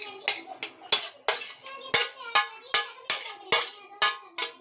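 Metal spoon repeatedly clinking and scraping against a metal pan while stirring grated raw mango and sugar, about two or three strikes a second.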